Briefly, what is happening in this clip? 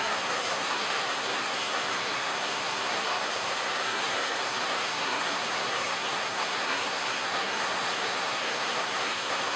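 Shallow rocky stream running, a steady, even rush of water that does not change.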